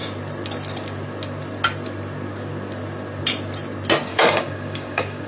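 A metal spoon clicks and taps against an aluminium pot as spoonfuls of ghee are dropped in to melt: about ten scattered sharp ticks, the loudest a little past the middle, over a steady low hum.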